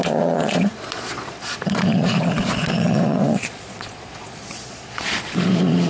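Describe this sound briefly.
British Shorthair cat growling over a piece of jerky, three long low growls with short pauses between them.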